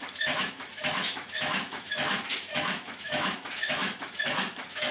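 Insaf Engineering Works (Daska) desi 'black' diesel engine running steadily at slow speed, its exhaust beating in an even rhythm of about two strokes a second.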